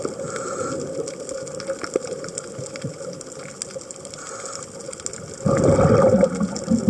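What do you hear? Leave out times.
Scuba diver breathing through a regulator underwater.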